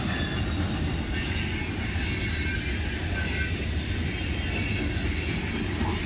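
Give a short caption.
Freight train hopper cars rolling past close by: a steady, loud rumble of steel wheels on rail, with thin, high wheel squeals drifting over it throughout.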